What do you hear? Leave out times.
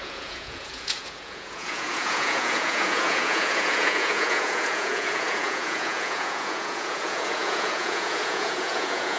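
Rubber crepe rolling mill running, a steady rushing mechanical noise.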